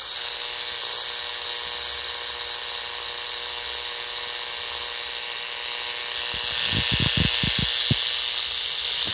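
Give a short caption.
Kaito KA-228 portable radio's speaker putting out a steady buzzing static: radio-frequency interference, which the owner suspects comes from the house wiring.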